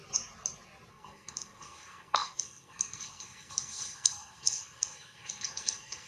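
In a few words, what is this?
clicks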